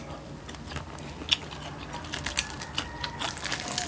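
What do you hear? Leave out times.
Close-miked eating with the hands: chewing and crunching of crispy sisig and fried fish, with irregular clicks and crackles as the fish is picked apart.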